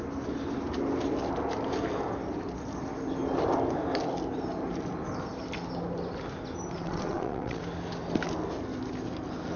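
Footsteps walking on a wet, muddy woodland path strewn with leaves, with scattered clicks and a faint steady low hum underneath; one sharper click about eight seconds in.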